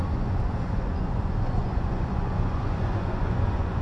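Steady low rumble of a busy street market's background noise, with no single sound standing out.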